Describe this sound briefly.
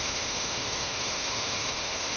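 Chicken frying in a pan.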